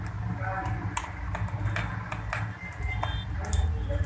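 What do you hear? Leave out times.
Small, scattered clicks and taps of a screwdriver and fingers on a laptop's screws, plastic casing and internal parts as it is being taken apart, over a faint steady low hum.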